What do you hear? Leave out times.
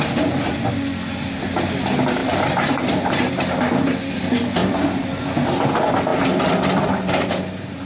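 Caterpillar crawler excavator digging: its diesel engine runs steadily while the steel bucket scrapes through sand and loose paving stones, with scattered clanks and stone clatter.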